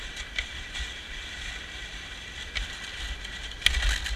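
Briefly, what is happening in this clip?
Sled sliding fast over an icy road surface.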